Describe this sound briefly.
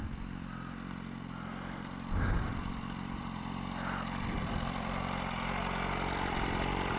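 Motorcycle engine idling steadily.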